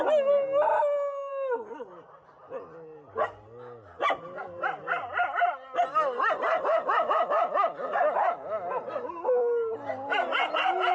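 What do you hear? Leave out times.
Several street dogs barking and howling over one another.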